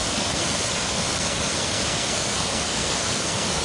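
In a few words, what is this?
waterfall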